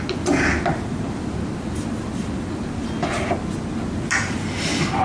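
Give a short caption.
Clear plastic parts of a locust respiration chamber being handled and fitted together: a few knocks and clicks.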